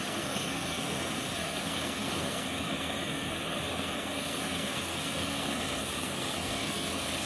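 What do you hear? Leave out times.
Runway rubber-removal truck running its high-pressure water-jetting cleaning head: a steady, loud mechanical drone of engine and pumps with a dense hiss over it, unchanging throughout.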